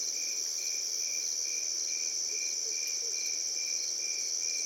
The Funny Farm, Meaford, ON, Canada - Late night summer insects
Crickets and grasshoppers in the wheat fields. Telinga stereo parabolic mic with Tascam DR-680mkII recorder.